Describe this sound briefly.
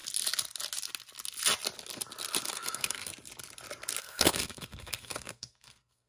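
A trading-card pack wrapper being torn open and crinkled in the hands.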